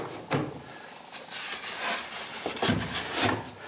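Ford Explorer's cargo load-floor panels and underfloor storage cover being handled and laid back in place: a couple of sharp knocks near the start, a stretch of rubbing and shuffling, then a few more knocks near the end.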